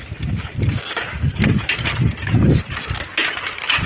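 Old roadster bicycle ridden over a rough dirt track, rattling with irregular low thumps and sharp clicks as it jolts over the bumps.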